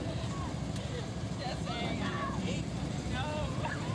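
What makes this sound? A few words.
siren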